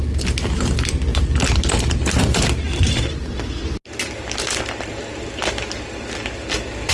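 Handling noise of a crinkly Haribo Goldbears plastic candy bag held in the hand, with a run of clicks and knocks that includes a door knob being turned. About four seconds in, the sound cuts and continues more softly with scattered crinkles and clicks.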